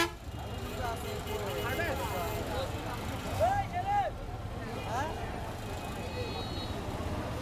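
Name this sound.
vehicle horn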